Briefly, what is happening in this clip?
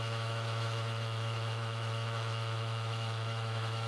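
IGEBA TF35 pulse-jet thermal fogger running.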